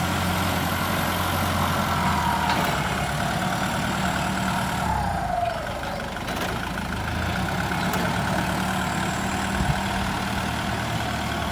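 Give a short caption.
Kubota tractor's diesel engine running steadily as the tractor works the ground.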